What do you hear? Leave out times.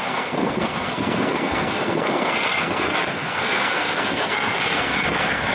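Fishing boat's engine running steadily.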